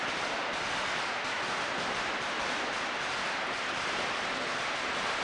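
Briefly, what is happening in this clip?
Many firecrackers going off continuously, their pops merging into a steady, dense crackle.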